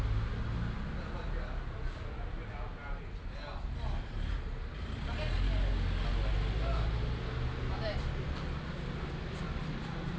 苑裡公有零售市場, Miaoli County - Walking through the market
Walking through the market